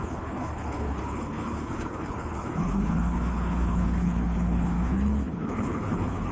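Caterpillar 950G wheel loader's diesel engine running steadily, then revving up under load for about three seconds from roughly three seconds in before dropping back, as its newly fitted handbrake is tried.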